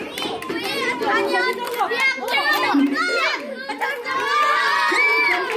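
Many children's voices shouting and chattering over one another, louder near the end, with one drawn-out high call about five seconds in.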